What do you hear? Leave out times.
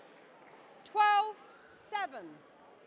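Badminton rally in a sports hall: sharp racket strikes on the shuttlecock and footfalls on the court mat.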